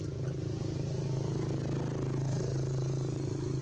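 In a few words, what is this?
engine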